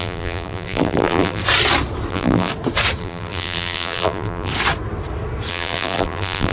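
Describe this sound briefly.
Folding knife blade slicing through corrugated cardboard, stroke after stroke, each cut a short scraping tear.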